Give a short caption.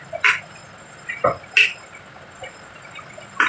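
A small square fondant cutter tapping and pressing down through rolled fondant onto a stone countertop.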